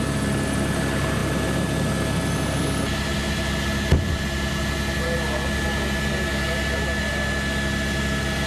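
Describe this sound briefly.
Helicopter noise heard from inside the cabin.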